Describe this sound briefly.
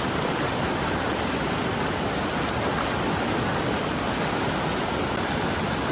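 Rapids of a fast mountain river rushing over boulders: a steady, dense noise of churning white water.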